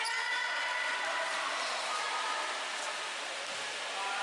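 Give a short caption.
Indoor volleyball match in an echoing hall.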